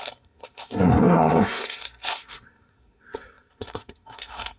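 Small decorative storage tins being handled and prised at, which are hard to open: a sharp click at the start, then scattered small clicks and scrapes. A brief pitched sound about a second in is the loudest part.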